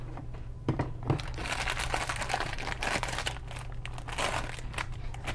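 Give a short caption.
Clear plastic wrapper crinkling as it is pulled open by hand, with a few sharp clicks.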